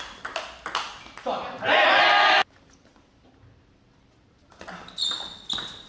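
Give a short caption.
Two table tennis rallies: the ball clicks off the bats and the table in quick irregular strokes, with short shoe squeaks on the hall floor. Each rally ends in a loud shout from a player.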